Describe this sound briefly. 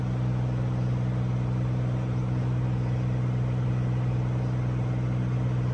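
Cirrus SR22's six-cylinder piston engine and propeller droning steadily, heard inside the cabin in flight.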